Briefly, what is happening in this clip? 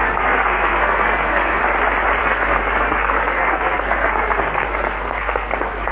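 Studio audience applauding.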